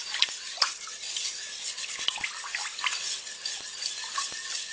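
A wire whisk beating a thick soup-and-broth mixture in a slow-cooker's glazed crock: a continuous wet swishing with frequent light clicks of the wires against the crock.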